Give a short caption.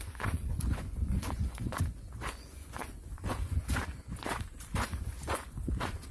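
Footsteps of a person walking at a steady pace on a dirt and gravel forest trail, each step a short crunch.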